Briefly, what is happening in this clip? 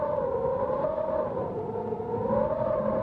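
An eerie wailing tone under the opening titles, wavering and gliding up and down in pitch.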